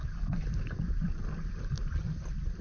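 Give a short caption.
Water gurgling and rushing over an action camera held by a swimmer, with the churn of swim strokes.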